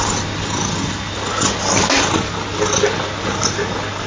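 A domestic cat purring faintly, close to the microphone, with two faint clicks about one and a half and two seconds in.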